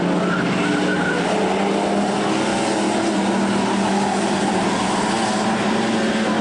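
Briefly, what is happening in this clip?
Several figure-eight race car engines running on the track, their pitch rising and falling again and again as the cars accelerate and ease off around the circuit.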